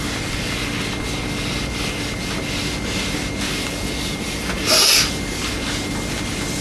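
A cloth rubbed by hand across a glass-ceramic cooktop, with faint wiping strokes. About five seconds in comes a short, loud hiss.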